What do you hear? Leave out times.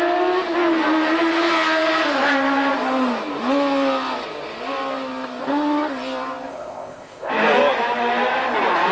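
Racing car engines driven hard, the pitch climbing and dropping again and again as the cars accelerate, shift gears and brake through the course.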